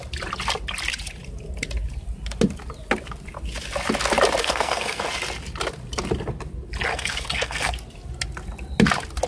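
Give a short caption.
Hands sloshing through a basin of water and crumbling sand-cement balls into it, with splashing and gritty water sounds in irregular bursts and short pauses between, and a few sharp clicks.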